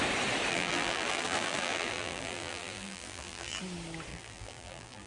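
Small sea waves breaking and washing up the shore: the wash swells to its loudest about a second in, then runs back and fades.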